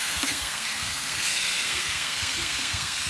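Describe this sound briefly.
Goat meat sizzling in a hot metal pan as it is stir-fried: a steady hiss.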